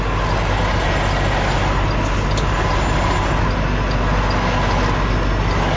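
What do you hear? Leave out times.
Semi truck's diesel engine running at low speed, heard from inside the cab.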